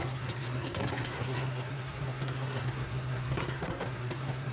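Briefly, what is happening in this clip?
A steady low mechanical hum with scattered sharp clicks and metallic clinks over it.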